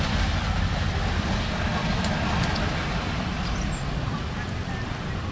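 Steady low outdoor rumble with a few faint, high ticks scattered through it.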